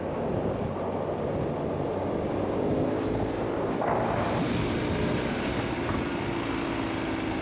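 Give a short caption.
Wind rushing over the helmet microphone while riding a BMW R 1150 RS.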